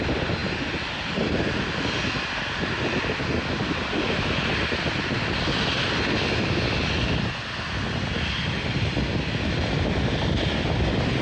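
Airliner engines running at low taxi power: a steady rumble and hiss, dipping briefly about seven and a half seconds in.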